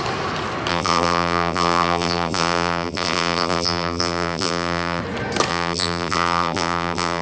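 Pickleball paddles striking a plastic pickleball in a rally, a string of sharp pops about every half second to a second, ringing in a large hall, with hits from neighbouring courts mixed in.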